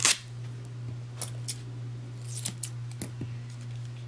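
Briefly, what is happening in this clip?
Black duct tape being pulled and cut into strips.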